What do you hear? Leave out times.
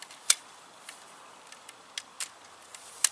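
Irregular light clicks and taps from a DSLR camera and tripod being handled and set up, over a faint steady hiss.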